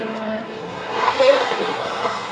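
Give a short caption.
1970 Ferrari 312B Formula One car's flat-12 engine at high revs.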